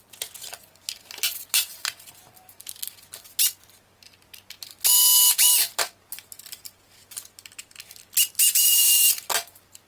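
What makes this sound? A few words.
electric screwdriver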